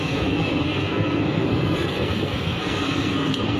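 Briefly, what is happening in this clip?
Passenger train coaches running past close by: a steady noise of steel wheels on the rails.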